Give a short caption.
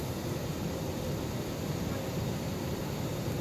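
Steady low engine and airflow noise inside the cabin of an Airbus A320-family airliner descending on its approach to land.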